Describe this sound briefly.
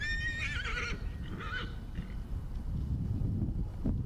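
A horse whinnying.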